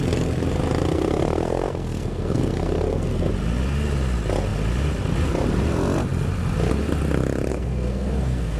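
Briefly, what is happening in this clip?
BMW S1000RR inline-four engine running under way with the exhaust end can removed. The revs rise and fall repeatedly as the rider accelerates and shifts.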